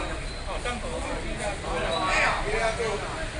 Kangding Rd., Wanhua Dist., 台北市 - Roadside
Wanhua District, Taipei City, Taiwan, 31 October 2012